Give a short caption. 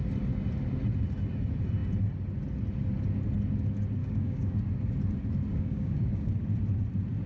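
Airliner cabin noise during the takeoff roll: a steady low rumble of the jet engines at takeoff power and the wheels on the runway.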